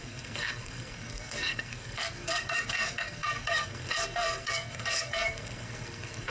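Metal spatula clinking and scraping against a frying pan in a quick run of ringing strikes, over the steady sizzle of fried rice cooking. One last strike comes near the end.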